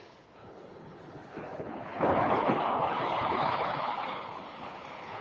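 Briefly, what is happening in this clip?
Ocean surf breaking and washing up a sandy beach in two surges.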